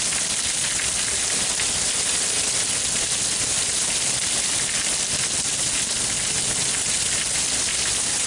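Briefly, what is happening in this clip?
Heavy downpour: rainwater overflowing a full roof gutter and pouring off the eaves in a steady splashing sheet, with rain falling all around.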